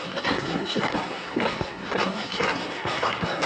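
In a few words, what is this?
footsteps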